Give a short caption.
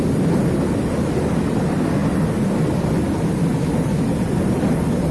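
Metre-gauge diesel train climbing a hill grade: the diesel locomotive's engine running steadily under load together with the train's running noise, heard from an open coach window.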